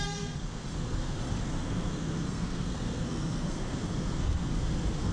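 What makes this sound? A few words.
locomotive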